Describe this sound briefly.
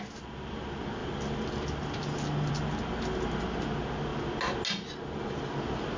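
Metal serving spoon clinking and scraping against a cooking pan as mashed kale and potato is scooped out onto a plate.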